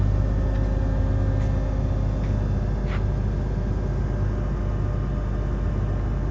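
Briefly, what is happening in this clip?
Dynapac SD2500CS asphalt paver's diesel engine running steadily with a low hum.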